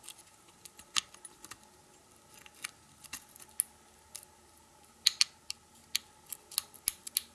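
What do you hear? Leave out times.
Small, irregular metal clicks and scrapes of a hook pick and tension wrench working the pin tumblers of a Chateau C970 disc padlock.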